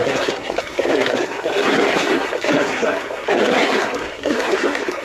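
A pedal kayak's flipper-style fin drive churning and splashing the water in repeated surges, about one a second. The surges are loud: the angler is pedalling hard to hold the kayak in position.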